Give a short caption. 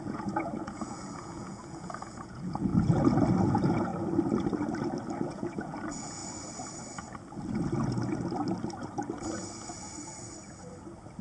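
Scuba diver breathing through a regulator underwater: a short high hiss on each inhale.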